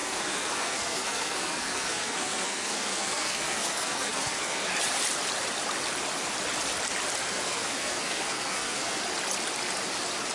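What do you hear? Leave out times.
Shallow mountain stream running fast over rocks and boulders: a steady rush of water.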